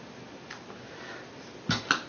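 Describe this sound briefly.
Clear acrylic stamp block tapping down on cardstock over a work surface as icons are stamped.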